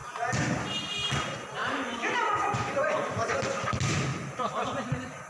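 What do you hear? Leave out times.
Futsal ball kicked several times, each kick a sharp thud, over players' shouting.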